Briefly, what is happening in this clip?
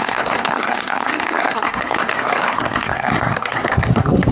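A crowd applauding.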